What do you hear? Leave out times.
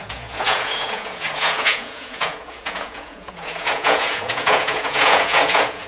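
Puppies moving about in a wire dog crate, rattling and scratching at the metal bars.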